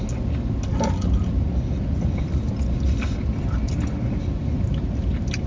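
People chewing breaded chicken nuggets, with small scattered mouth clicks and smacks over a faint, steady low rumble.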